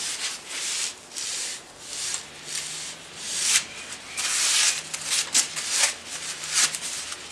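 Hands rubbing on a freshly glued wooden bowl blank in irregular strokes, with a few sharp clicks about five to six seconds in.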